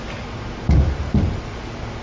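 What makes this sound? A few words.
impact driver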